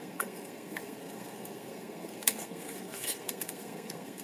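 Close-up eating sounds of a person chewing food with the mouth closed: scattered, irregular wet clicks and smacks, the sharpest about two and a half seconds in, over a steady low room hum.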